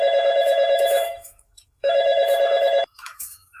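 A telephone ringing twice: one ring that fades out a little over a second in, then after a short pause a second ring that cuts off abruptly about three seconds in.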